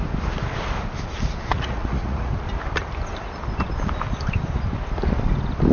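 Handling noise from a person setting up a camera: scattered small clicks and taps over a low, steady rumble.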